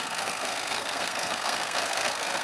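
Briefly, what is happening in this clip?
BMW 318's four-cylinder engine idling steadily with its oil filler cap off while water from a hose pours into the filler, churning the oil into foam.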